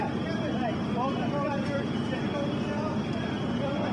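Background voices of several people talking at once, none clear, over a steady low rumble of idling emergency vehicles.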